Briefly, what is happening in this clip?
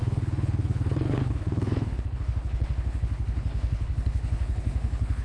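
Honda ATV engine running under way.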